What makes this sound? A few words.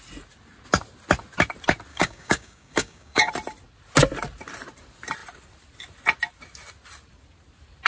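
wood splitting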